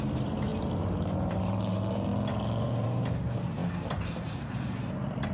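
A vehicle engine running steadily nearby, with highway traffic behind it, while steel livestock gate panels clank sharply several times as they are handled.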